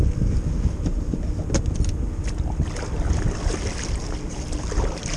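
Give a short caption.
Kayak moving through current: water lapping and splashing against the hull.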